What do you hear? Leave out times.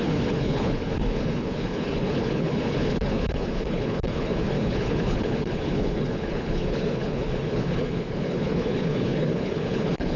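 Special train hauled by an SP42 diesel locomotive, heard from aboard while running: a steady rolling rumble of wheels on the rails.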